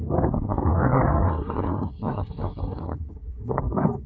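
Footsteps crunching on hard-packed snow in a quick, irregular run of crunches, with a faint high squeak in the middle.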